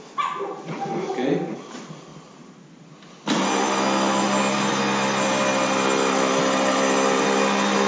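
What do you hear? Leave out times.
Escalera electric stair-climbing dolly's motor running as the empty dolly climbs carpeted stairs, in three runs.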